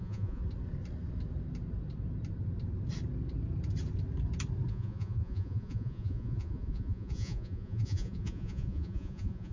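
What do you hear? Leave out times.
Cabin noise of a 2012 Honda Freed minivan on the move: a steady low rumble from its 1.5-litre L15A four-cylinder engine and the road, heard from inside the car.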